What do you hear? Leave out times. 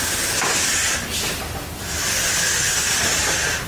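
Felt-tip marker drawing on flipchart paper in three long hissing strokes.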